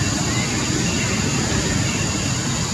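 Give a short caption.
Steady low outdoor rumble.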